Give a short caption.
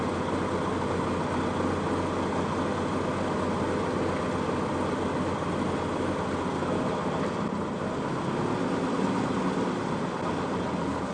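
A short beep and a few clicks.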